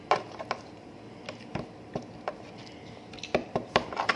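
Homemade slime being pressed and poked in a small cup: scattered soft clicks and squelches, more of them close together near the end.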